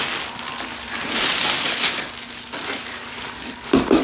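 Plastic wrapping and the fabric of a new softball bag rustling and crinkling as the bag is pulled free. About four seconds in come a few sharp knocks as the bag is set upright on the floor.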